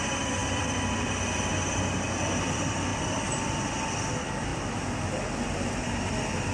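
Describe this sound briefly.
Diesel engine and hydraulics of a rail track-laying machine running steadily.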